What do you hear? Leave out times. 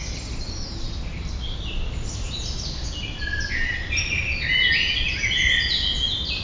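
Several songbirds singing and chirping in woodland, many short, quick notes overlapping, over a steady low background rumble.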